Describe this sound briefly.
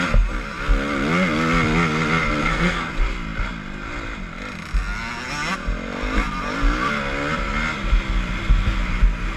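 Honda CRF250 motocross bike's four-stroke single-cylinder engine under a rider, revving up and falling back again and again as it is ridden hard around the track and shifted through the gears. Heavy wind buffets the microphone.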